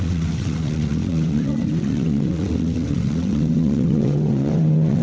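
A steady, low mechanical drone like a running motor or engine, wavering slightly in pitch and growing a little louder in the second half.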